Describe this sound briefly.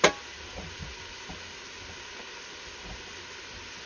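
Chopped onions, carrots, tomatoes and green peppers sautéing in oil in an Instant Pot's stainless steel inner pot, with a steady soft sizzle.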